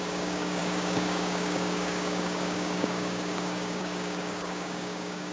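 Cassette tape playback with nothing recorded: steady tape hiss with a low mains hum and two faint clicks, cutting off suddenly near the end.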